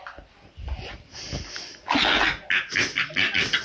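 A girl's breathy, mostly unvoiced laughter in quick bursts, starting about halfway through after a near-quiet first half.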